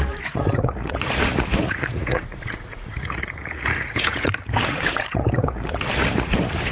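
Breaking surf washing over the microphone at the water's surface: churning whitewash, rushing and splashing, with many sudden splashes, dying down near the end.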